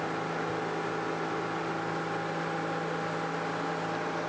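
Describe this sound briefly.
Mercedes-Benz OM603 inline-six diesel with a Holset turbo running steadily as the boat cruises, its engine speed shifting slightly a few times.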